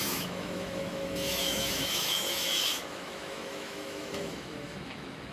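Electric bench grinder running with a steady hum while a steel butcher's knife is ground against the wheel in two passes, each a loud harsh hiss: the first ends about half a second in, the second runs from about one and a half to three seconds in. The motor's hum dies away about four and a half seconds in.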